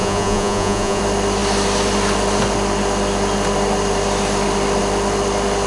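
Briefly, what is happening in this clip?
Steady electrical hum and hiss holding several fixed pitches.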